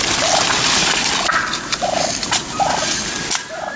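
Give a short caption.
Wild turkeys calling.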